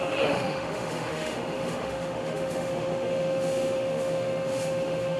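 Electric blower fan running steadily, a constant whine over a rush of air, while a scarf weld heats in a coal forge fire.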